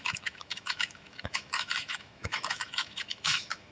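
Typing on a computer keyboard: an irregular run of quick key clicks.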